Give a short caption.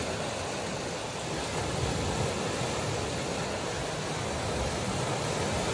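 Choppy, wind-driven lake waves breaking and washing onto a pebble and rock shore in a steady surf, with wind buffeting the microphone in low gusts.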